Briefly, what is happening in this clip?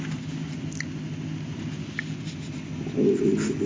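Pelikan M200 fountain pen with a gold-plated steel fine nib writing on lined notebook paper: faint, short scratches of the nib on the page as the letters are formed, over a steady low hum.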